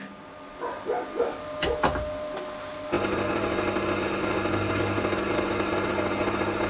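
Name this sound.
welder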